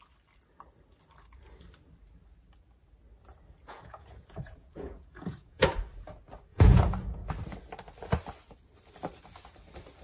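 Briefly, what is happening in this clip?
Kitchen handling sounds: faint drips and small clicks as the battered chicken is lifted from the bowl.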